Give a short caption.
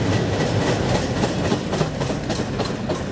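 Freight train of tank wagons rolling past: a steady rumble of steel wheels on the rails.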